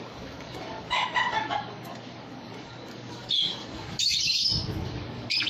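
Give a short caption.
Lovebirds in an aviary giving short, shrill chirps in scattered bursts.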